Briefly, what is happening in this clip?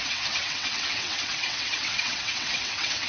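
Steady hiss with the faint ticking of a 1950s mantel clock's movement.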